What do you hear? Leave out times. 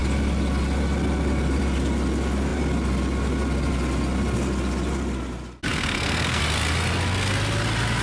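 A farm machine's engine running steadily, with a whining tone above it that wavers in pitch.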